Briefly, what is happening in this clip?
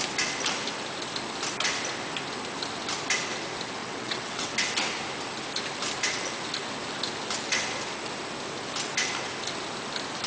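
Shanklin OMNI-G shrink-wrapping machine and T-71 shrink tunnel running.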